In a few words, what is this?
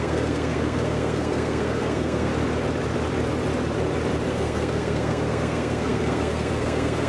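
chainsaw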